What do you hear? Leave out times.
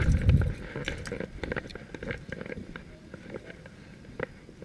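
Footsteps crunching on a wet gravel road.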